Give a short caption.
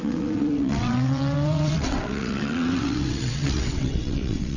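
Engine revving hard and accelerating through the gears: three rising pulls, the pitch dropping back at each shift before climbing again.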